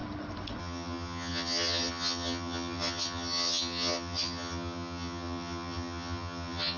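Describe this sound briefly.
Close-miked chewing and biting on gravy-coated chicken feet, with scattered sharp crunches and clicks from the small bones, over a faint steady hum.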